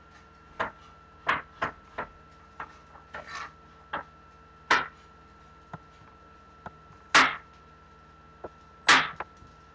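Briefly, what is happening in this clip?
Chopping on a cutting board: about thirty sharp knocks in uneven groups.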